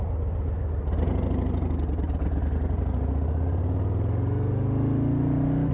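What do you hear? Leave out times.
Harley-Davidson Low Rider ST's Milwaukee-Eight 117 V-twin idling.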